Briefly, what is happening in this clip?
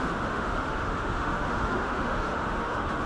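Steady, muffled rushing of whitewater around a canoe running through a rapid.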